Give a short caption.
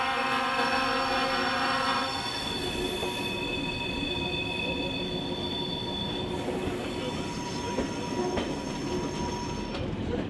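A Czech class 749/751 diesel-hauled passenger train running along a branch line, its wheels squealing in thin, steady high tones over the rumble of the coaches.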